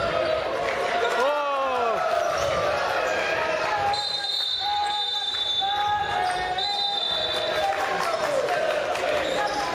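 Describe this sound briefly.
Sounds of a basketball game in a gymnasium: the ball bouncing on the hardwood floor, short sneaker squeaks and players' voices calling out, echoing in the hall.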